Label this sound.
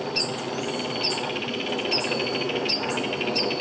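bird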